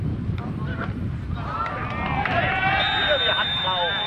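Footballers shouting over one another in a goalmouth scramble, with a referee's whistle blowing one long steady blast about three seconds in, over a low outdoor rumble.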